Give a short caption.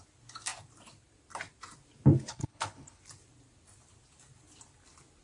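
Clear glitter slime being squeezed and kneaded by hand against a glass baking dish: irregular sticky clicks and squishes.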